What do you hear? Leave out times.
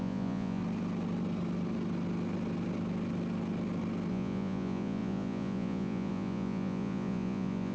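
Helicopter's engine and rotor running steadily in flight, heard from inside the cabin as a constant drone.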